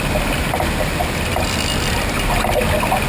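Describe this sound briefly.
Water lapping and slapping against a sit-on-top kayak hull as it drifts: irregular short splashes and the odd knock over a steady quiet hiss.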